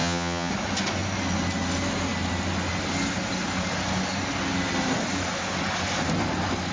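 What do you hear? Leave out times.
Model RC hydraulic excavators running as they dig: a steady low engine-like drone, with a thin high whine that dips in pitch now and then.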